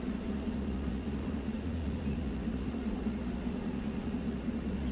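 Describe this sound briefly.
A vehicle engine idling steadily.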